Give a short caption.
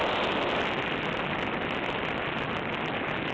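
Airflow buffeting the microphone of a handheld camera during paraglider flight.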